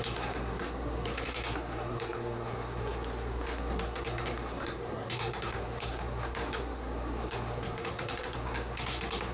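Computer keyboard keys clicking in short irregular runs as a password is typed in, over a steady low electrical hum.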